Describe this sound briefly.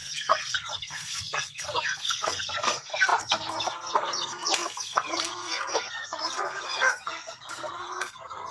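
A flock of chickens clucking and calling, many birds at once.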